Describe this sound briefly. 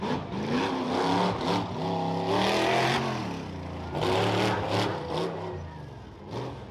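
Rough-truck race truck's engine revving hard and dropping back again and again as it drives over the dirt mounds of an obstacle course.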